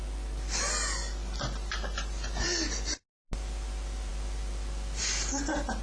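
Two breathy exhales or stifled laughs from a person close to a webcam microphone, each with a few sharp clicks, over a steady low electrical hum. The audio drops out completely for a moment in the middle.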